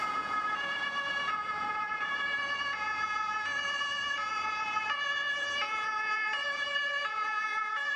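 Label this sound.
siren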